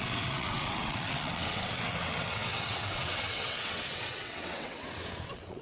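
Twin-engine jet airliner flying low on its landing approach, its engines giving a loud, steady noise that drops away at the end.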